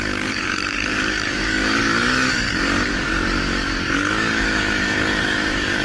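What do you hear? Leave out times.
Enduro dirt bike engine heard from on board while riding, its pitch climbing and dropping again and again as the throttle is rolled on and off through the gears.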